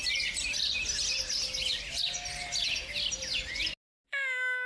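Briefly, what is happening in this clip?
A busy chorus of many short, high chirping calls that cuts off abruptly.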